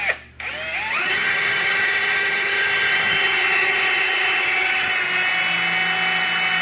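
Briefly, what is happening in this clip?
Ridgid power drill blipped briefly.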